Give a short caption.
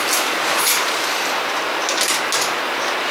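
Scattered light clicks and small metallic scrapes as a copper wire is looped onto a three-way light switch's brass terminal screw and a screwdriver is set to the screw, over a steady hiss.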